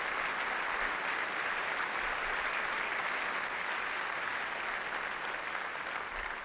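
A large concert-hall audience applauding steadily, easing off slightly near the end.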